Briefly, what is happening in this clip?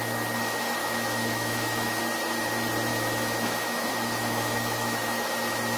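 Drilling rig floor machinery running loudly and steadily.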